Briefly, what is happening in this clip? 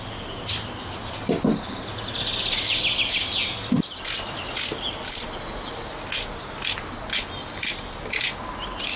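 Birds chirping at intervals in the background.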